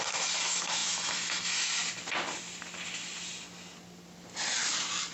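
A sheet of drawing paper rustling as it is lifted and handled, with one light tap about two seconds in and a brief faint rustle near the end, over a faint steady hum.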